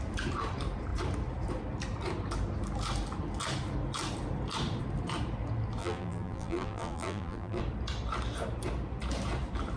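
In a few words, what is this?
chewing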